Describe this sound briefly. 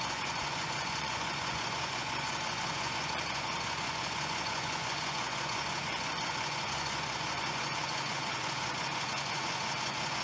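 International MaxxForce 10 9.3-litre inline-six turbo diesel in a 2008 International 7500 bucket truck, idling steadily, with a steady high whine over the engine note.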